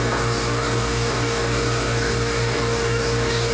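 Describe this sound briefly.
Steady electrical machine hum.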